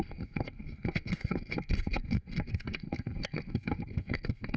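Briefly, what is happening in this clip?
A GoPro strapped to a border collie jolts and knocks in its mount with every stride as the dog runs flat out, a rapid, loud stream of thumps.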